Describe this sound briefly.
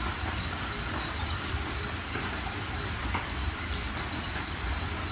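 Fast-running floodwater rushing and churning over the ground: a steady, even rush with a deep rumble underneath.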